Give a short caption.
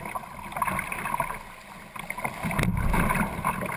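Kayak being paddled: splashing paddle strokes and water sloshing against the hull, uneven in loudness.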